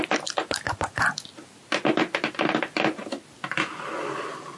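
Long fingernails tapping quickly on a cardboard camera box in two runs of sharp taps, then a second or so of nails scratching across its surface near the end.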